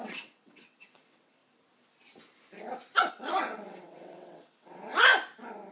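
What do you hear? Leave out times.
A nine-week-old West Highland White Terrier puppy barking in short, sharp yaps with low growls between them, at an empty plastic bottle.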